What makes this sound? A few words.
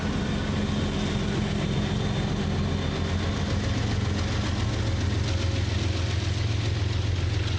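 freight train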